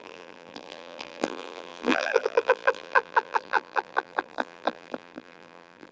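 A child laughing in a quick run of short 'ha' pulses, about five a second, for some three seconds starting about one and a half seconds in. Scattered sharp taps of footballs being kicked and feet on the hard court floor run through it.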